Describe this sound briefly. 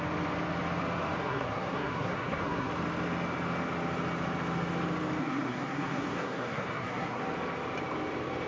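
New Holland T7.245 tractor's six-cylinder diesel engine running steadily under load as it pulls a reversible plough through the ground. It grows gradually louder as the tractor comes close and passes.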